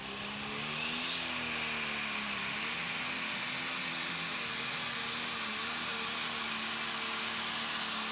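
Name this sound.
tractor engine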